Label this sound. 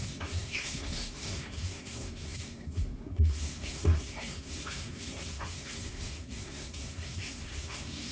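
rubbing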